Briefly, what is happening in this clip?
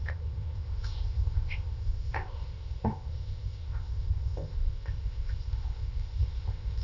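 Potatoes and meat sizzling in a wide steel pan over a wood fire, with a wooden spatula scraping and tapping against the pan.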